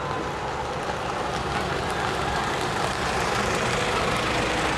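Steady outdoor background rumble and hiss, with no distinct events.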